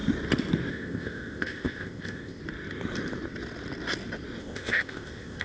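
Roller hockey in play: inline skate wheels rolling and scraping on the rink floor, with scattered sharp clacks of sticks and puck.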